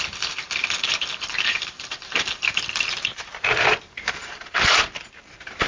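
Chickpea-flour-battered onion rings deep-frying in hot oil, sputtering and crackling with several sharp pops, the loudest about five seconds in. The spluttering is water in the batter on the freshly turned side boiling off, a sign the rings are still cooking and crisping.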